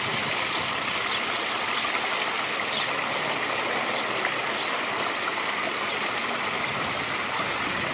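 Steady rushing noise, like running water, with no change in level throughout.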